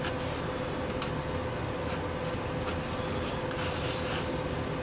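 A pen scratching on paper in short strokes, sketching small symbols and wavy lines, over a faint steady hum.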